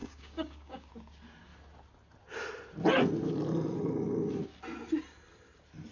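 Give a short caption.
Rottweiler puppies growling as they play-fight over a tennis ball.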